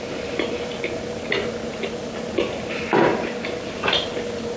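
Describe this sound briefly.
Close-up chewing of a crispy fried chicken wing: scattered soft clicks and crunches.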